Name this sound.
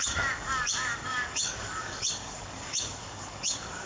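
noisy miner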